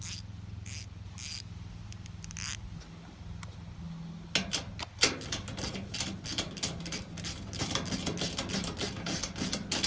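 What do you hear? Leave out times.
Hand ratchet wrench with a 19 mm socket clicking rapidly as it runs a lock nut down onto a bolt of a steel cart frame, with a couple of short pauses. A few separate clicks come first, as the socket is taken out and fitted.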